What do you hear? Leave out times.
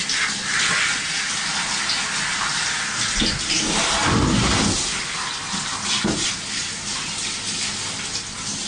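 A handheld shower head spraying water onto a wet dog's coat.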